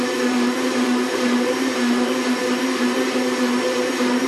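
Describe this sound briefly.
High-powered countertop blender running loud while it blends a green smoothie of leafy greens, ginger and avocado.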